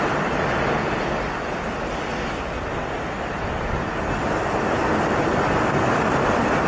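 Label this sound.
ocean waves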